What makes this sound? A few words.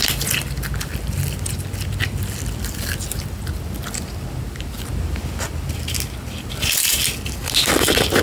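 slime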